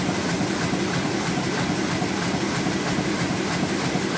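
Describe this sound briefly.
Komori Lithrone L432 four-colour sheetfed offset printing press running, a steady fast mechanical clatter that keeps up evenly throughout.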